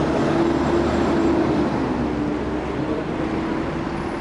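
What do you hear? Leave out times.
City bus pulling away and driving past, over steady road noise.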